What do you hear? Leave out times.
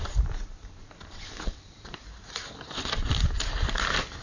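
A vinyl LP's cardboard jacket and paper inner sleeve being handled and slid apart, with irregular rustling and scraping and a few small clicks and knocks.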